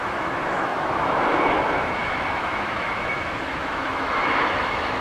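Airbus A321-211's CFM56 turbofan engines on landing approach: a steady jet rush with a thin high fan whine, swelling twice as the airliner passes low in the flare.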